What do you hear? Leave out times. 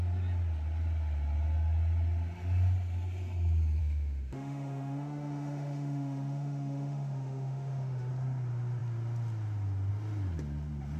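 Engine of a heavily loaded pickup truck labouring up a steep dirt slope, held at a steady low drone under load.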